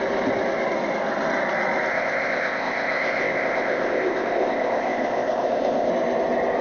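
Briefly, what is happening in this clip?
Gauge 1 model Nohab diesel locomotive's ESU sound decoder playing a diesel engine running steadily through the model's small loudspeaker, with the train rolling along the track.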